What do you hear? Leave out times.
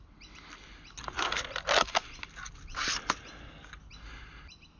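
Sabre M20S spring-powered foam dart blaster.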